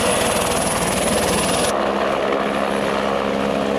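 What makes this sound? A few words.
helicopter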